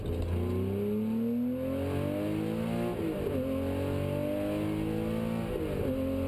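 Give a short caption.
Tuthill-built classic Porsche 911 rally car's 350 bhp air-cooled flat-six, heard from inside the cabin, being driven hard on a rally stage.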